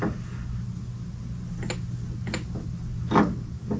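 Scattered light clicks and knocks of metal parts being handled as a new pitman arm is worked by hand onto the steering gear's splined shaft, the loudest knock a little over three seconds in. A steady low hum runs underneath.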